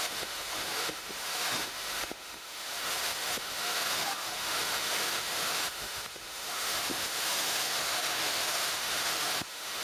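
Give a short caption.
Southern Railway U class 2-6-0 steam locomotive No. 31806 working a train towards the listener.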